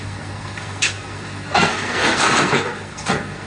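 A few short knocks and rattles, the loudest a little under one and a half seconds in followed by a brief clatter, over a steady low hum.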